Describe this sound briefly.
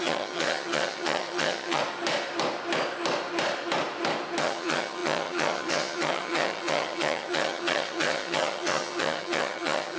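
3B Nazel self-contained air forging hammer pounding continuously, its heavy ram striking a red-hot stainless steel billet between flat dies in rapid, evenly spaced blows while the bar is drawn down toward square. A steady hum runs under the blows.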